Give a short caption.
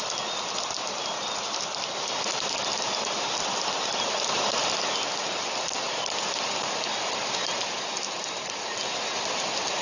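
Heavy rain falling steadily: a dense, even hiss with many sharp ticks of individual drops.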